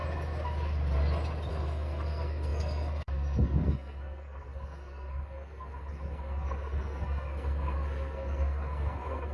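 Komatsu D31P crawler bulldozer's diesel engine running steadily under load, its steel tracks squealing and clanking as it pushes dirt and rock. Just after three seconds the sound cuts out for an instant, then comes a short burst of loud knocks.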